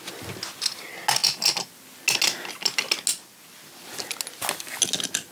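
Light, irregular wooden clicks and clacks from toy trains and wooden track being handled and pushed along, in a few short clusters with a brief pause in the middle.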